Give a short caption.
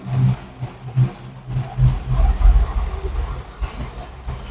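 Motorised LEGO City 60337 express passenger train running round an oval of plastic track on a wooden table, its motor and wheels making a continuous low rumble that swells and fades as the train circles.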